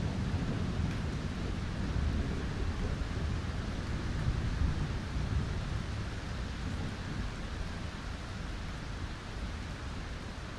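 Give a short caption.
Thunderstorm.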